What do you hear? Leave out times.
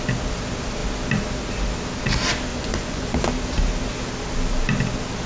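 Computer mouse clicking: about a dozen short single clicks at irregular intervals, over a faint steady low hum.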